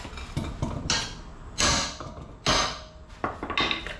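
A hammer striking metal suspension parts to work the old strut loose: two sharp, ringing blows just under a second apart in the middle, among several lighter knocks and clinks.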